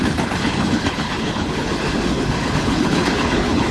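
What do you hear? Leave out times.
Freight train of steel open-top hopper cars rolling past at speed: the wheels rumble and clack over the rail joints in a loud, steady, unbroken rolling noise.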